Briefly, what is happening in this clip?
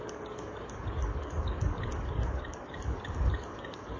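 Sling psychrometer whirled by hand: a faint, quick run of light ticks and high squeaks from the thermometer frame turning on its handle, over a steady hiss.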